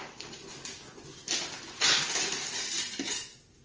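A cardboard shipping box being opened and its foam insulation lid pulled out and set down: rustling and scraping with a few sharp knocks, the loudest about two seconds in.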